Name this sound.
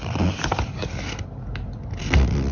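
paper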